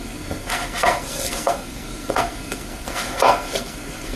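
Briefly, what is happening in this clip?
Chef's knife cutting potatoes into wedges on a plastic chopping board: a dozen or so sharp knocks of the blade hitting the board, at uneven intervals.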